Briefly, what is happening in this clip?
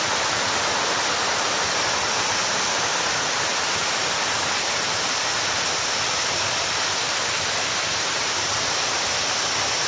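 Steady rushing of a mountain stream cascading over boulders below a waterfall, an even, unbroken noise.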